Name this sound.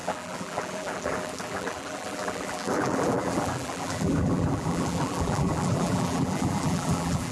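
thunder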